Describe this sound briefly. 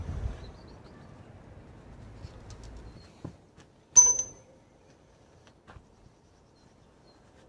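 Metal tools and small steel parts handled on a concrete work table.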